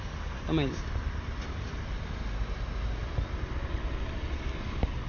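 Steady low outdoor rumble, with one short spoken word about half a second in and a faint click near the end.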